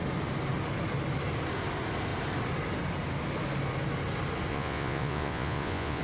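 Small helicopter in flight heard from inside the cabin: the engine and rotor make a loud, steady drone with a low hum.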